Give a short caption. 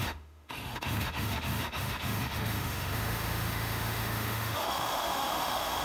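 Electric drill boring a hole through a metal bolt clamped in a vise, the bit cutting metal.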